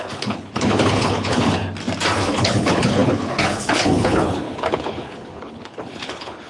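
Rummaging through junk in a steel dumpster: wire display racks and plastic items clattering and scraping against each other, with packaging rustling. Busiest in the first few seconds, then dying down.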